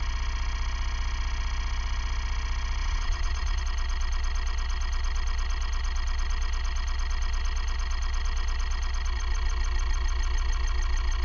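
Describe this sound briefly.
Kalok KL3100 105 MB hard drive's stepper-motor head actuator seeking continuously in a fast, even buzzing rhythm over the spindle motor's spin.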